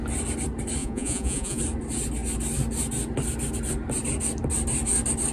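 Graphite pencil scratching across drawing paper in quick, irregular sketching strokes.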